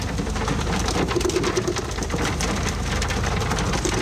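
Fishing boat's engine running under a steady rush of splashing sea water and wind, with scattered knocks and clatter on deck as tuna are pole-fished.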